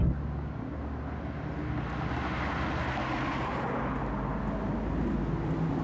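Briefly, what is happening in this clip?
Ferrari sports-car engines revving and accelerating, the pitch climbing and dropping again and again, in a string of separate clips. The first is heard from inside the cabin.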